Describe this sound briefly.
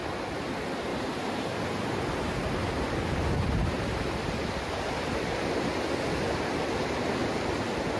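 Ocean surf breaking offshore and washing up the beach.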